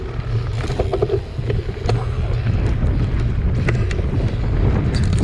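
Mountain bike coasting down a loose gravel trail: steady wind buffeting on the camera microphone and tyres rolling over stones, with scattered rattles and clicks from the bike.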